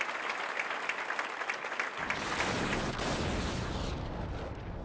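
Audience applauding; about two seconds in, a deep cinematic boom with a rushing whoosh cuts in, the sound of a logo sting, and slowly fades away.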